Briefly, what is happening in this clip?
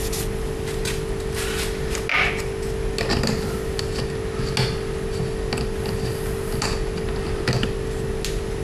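A paper towel damp with rubbing alcohol wiping a sanded zebrano pen blank on the lathe, cleaning sawdust out of the grain: faint rubbing with scattered small clicks.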